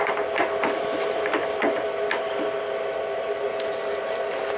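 A handful of sharp, light metallic clicks and taps in the first two and a half seconds, over a steady machine hum from the milling machine.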